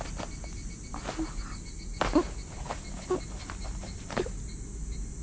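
Steady insect chirring in an outdoor ambience, like crickets, with scattered soft clicks and a few short, brief sounds near the end.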